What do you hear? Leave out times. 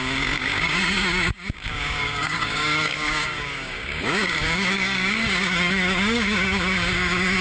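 Yamaha YZ125 two-stroke motocross engine under riding load on a dirt track, heard from the bike itself: the revs waver.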